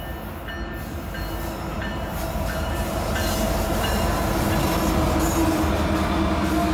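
Lead diesel locomotives of a freight train, an EMD SD70ACU followed by a GE AC44CW, passing close by with their engines running and a steady rumble of wheels on rail. The sound grows louder as they come alongside.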